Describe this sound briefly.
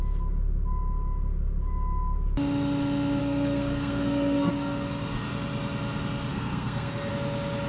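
Tow truck engine running while it backs into position.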